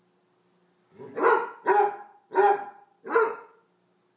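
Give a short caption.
Basset hounds play-barking: deep single barks and quick runs of three or four, with short pauses between.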